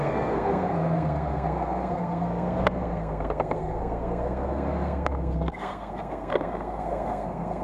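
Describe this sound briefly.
UAZ off-roader's engine revving up and down under load as it crawls up a steep muddy slope, with scattered sharp knocks and cracks.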